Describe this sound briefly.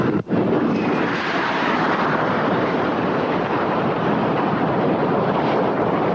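Military jet aircraft flying low overhead.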